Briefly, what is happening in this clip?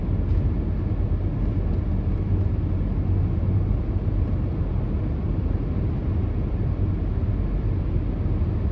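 Steady road noise of a car driving at highway speed through a road tunnel, heard inside the cabin: a low tyre-and-engine rumble.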